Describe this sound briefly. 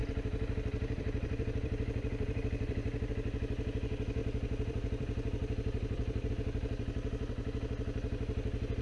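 Motorcycle engine running steadily while riding.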